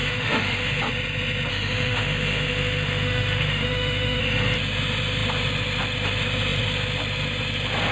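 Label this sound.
engine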